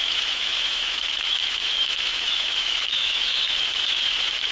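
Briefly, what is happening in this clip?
Steady rain falling on a pond, an even hiss of many small drops.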